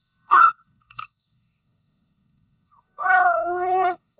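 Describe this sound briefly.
A toddler's wordless vocalizations.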